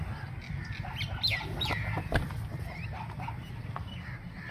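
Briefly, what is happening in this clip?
Birds chirping and calling, with many short notes, some falling in pitch, over a low steady rumble.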